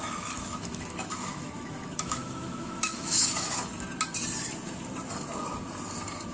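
A metal ladle stirs and scrapes a thick blended spice paste frying in oil in a wok, under a steady sizzle. The ladle clinks and scrapes against the pan now and then, loudest a little after two and a half seconds in. The oil has separated out of the paste, a sign that it is nearly cooked.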